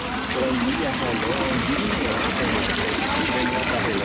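Water trickling and splashing steadily in a small rock garden fountain, with people talking in the background.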